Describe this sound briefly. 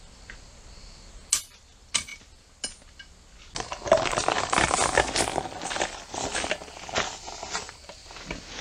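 Bursts of rustling and scraping noise.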